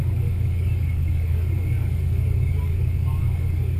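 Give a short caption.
A Jeep's engine running steadily at low speed as it drives along beach sand, heard as an even low rumble.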